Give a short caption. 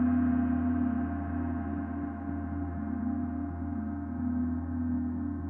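Large Paiste symphonic gong ringing in a sustained wash of overtones, its strongest tone low.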